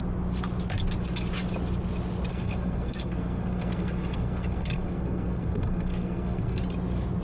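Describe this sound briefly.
Scattered clicks, knocks and clatters of a crab net and crabs being handled on a kayak.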